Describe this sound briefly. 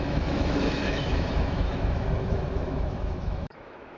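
Class 749 diesel-electric locomotive hauling measuring cars past at close range: a low rumble as it approaches.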